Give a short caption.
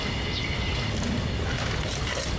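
Small birds chirping in a run of short, quick calls over a low outdoor rumble.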